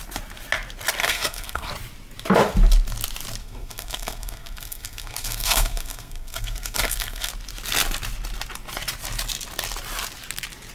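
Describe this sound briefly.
Hockey trading-card pack wrapper being torn open and crinkled by hand, with cards handled and shuffled. It starts as faint handling clicks.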